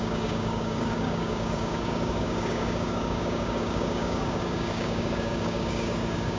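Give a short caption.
A motor running steadily, giving a constant, unchanging hum with a few faint ticks over it.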